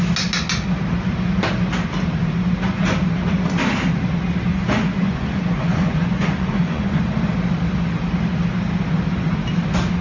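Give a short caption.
Steady low hum of commercial kitchen equipment, with scattered clinks and a brief scrape of a metal spoon and tongs against a pan and plates as black risotto and seared scallops are plated.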